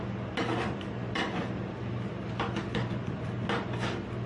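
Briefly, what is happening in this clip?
Metal spatulas chopping and scraping ice cream base and Nutella on a steel cold plate.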